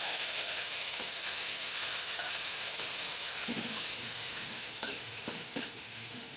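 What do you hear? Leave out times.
Squid stir-frying in a hot wok: a steady sizzle with the clicks and scrapes of a metal spatula against the pan.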